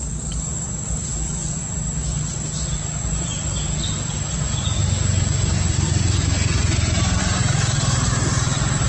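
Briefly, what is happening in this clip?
Outdoor background of a steady, high insect drone.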